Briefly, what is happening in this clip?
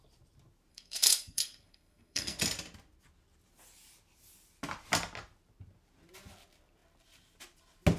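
Makita 18-volt cordless router running steadily.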